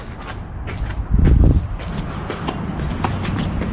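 Footsteps and camera handling noise: scattered light clicks over a low background, with a heavier low thump about one and a half seconds in.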